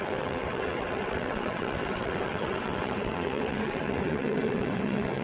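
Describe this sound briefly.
Steady road noise from moving through city traffic, with vehicle engines running.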